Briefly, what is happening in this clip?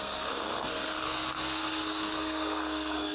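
Align T-Rex 500 electric radio-controlled helicopter in flight: a steady high whine from its motor and rotor blades, shifting in pitch and loudness as it moves about.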